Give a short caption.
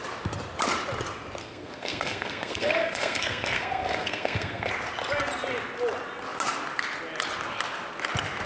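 Badminton rackets striking a shuttlecock back and forth in a long rally.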